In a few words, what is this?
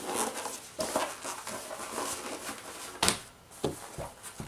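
sewing machine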